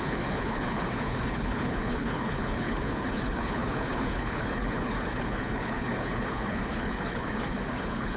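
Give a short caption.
Empty ballast hopper cars rolling along the track and moving away, a steady wheel-on-rail rumble and hiss that slowly fades.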